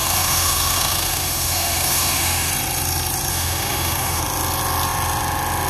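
Table saw blade cutting through a thin plywood board. The cutting noise sets in suddenly as the board meets the blade and holds steady over the motor's low hum.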